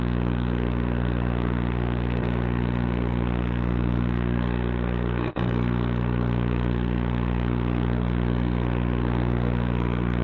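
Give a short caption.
Steady, even hum with many overtones, heard through an FPV quadcopter's onboard audio while the quad sits still on the ground.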